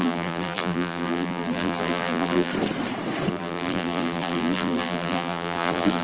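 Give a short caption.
Wind rushing on the microphone and sea water washing against a moving boat, with a few brief sharp splashes.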